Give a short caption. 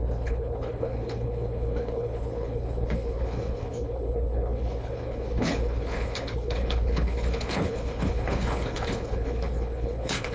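Steady low hum of an airliner cabin, with a few scattered soft knocks and rustles as people shift and climb across the seats.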